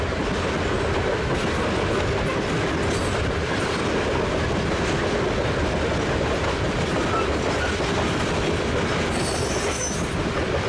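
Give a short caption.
A long CN freight train's cars rolling past, with a steady rumble of steel wheels on rail and clickety-clack over the rail joints.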